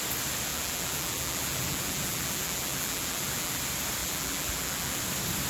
Soundscapes > Nature
STORM-Samsung Galaxy Smartphone, CU Thunderstorm, Rain, Looped Nicholas Judy TDC
Looped rain and thunder track.